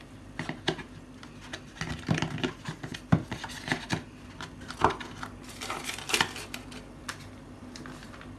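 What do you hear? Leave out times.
Hands handling the iPad box's white cardboard insert, setting the power adapter and charging cable back into it.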